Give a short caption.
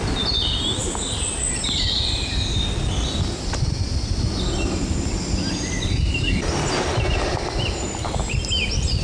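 Woodland birdsong: several birds singing short, high chirps and trills, over a steady low rumble.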